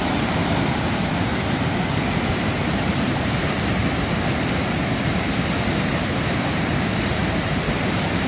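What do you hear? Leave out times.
River in flood pouring over a rocky weir and fish pass: a steady, deep rush of churning, muddy whitewater.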